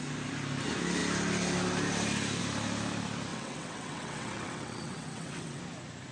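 A motor vehicle's engine humming as it passes, swelling to its loudest about a second in and then fading.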